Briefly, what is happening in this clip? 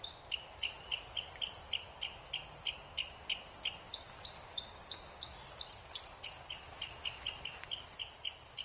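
Insects shrilling steadily at a high pitch.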